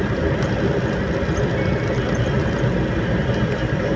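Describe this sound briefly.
Steady drone of a vehicle's engine and tyres heard from inside the cab while driving on a highway.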